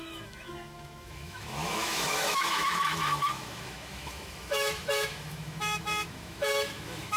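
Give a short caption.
Car horns sounding in a string of about six short honks, heard from inside a moving car over its engine and road noise.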